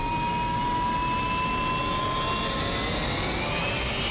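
Airplane engine running with a steady rumble and a thin whine that climbs slowly in pitch.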